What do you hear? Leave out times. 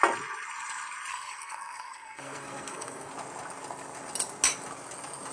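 Beaten eggs frying in hot olive oil in a cast-iron skillet as they are poured in.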